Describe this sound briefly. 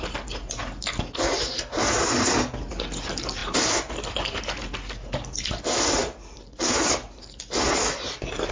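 Close-miked slurping of instant ramen noodles and spicy broth: many short, sharp slurps at an uneven pace, some longer and drawn out, with wet chewing between them.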